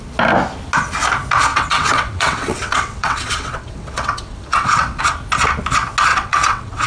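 Plastic gland-port plugs being unscrewed from a plastic isolator switch enclosure: irregular scraping, rubbing and clicking of plastic on plastic.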